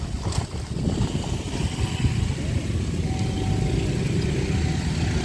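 Diesel locomotive at the head of a passenger train approaching, its engine a steady low rumble slowly growing louder, with a brief thump right at the start.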